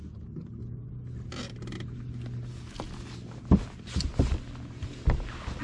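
Electric trolling motor humming steadily on the bow of a bass boat. In the second half come several dull knocks and bumps on the deck and camera mount.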